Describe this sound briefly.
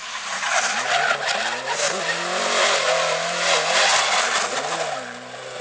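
Mk2 Ford Escort rally car sliding through a junction, its engine revving up and down over loud tyre squeal and skidding.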